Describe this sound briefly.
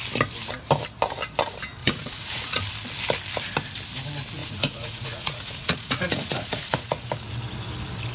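Fried rice being stir-fried in a wok over a high gas flame: a steady sizzle with many sharp clacks and scrapes as it is stirred and tossed.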